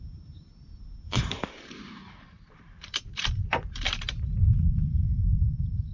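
A single suppressed 300 Blackout pistol shot about one and a half seconds in, with a short echo trailing off. About two seconds later come a few sharp clicks, followed by a low rumble.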